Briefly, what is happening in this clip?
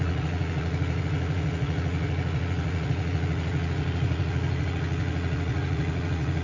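Lister HA4 four-cylinder air-cooled diesel generator engine running steadily at constant speed, loud, with no muffler fitted.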